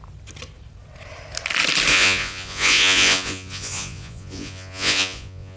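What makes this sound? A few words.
papad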